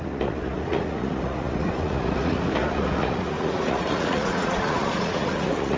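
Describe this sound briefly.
First-generation diesel multiple unit pulling out and passing close by: a steady low drone from its underfloor diesel engines, with the wheels clicking over rail joints as the coaches go past.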